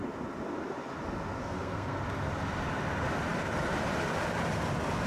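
1967 Ford Thunderbird with its 390 cubic-inch V8 driving toward the microphone, engine rumble and tyre noise growing steadily louder as it approaches.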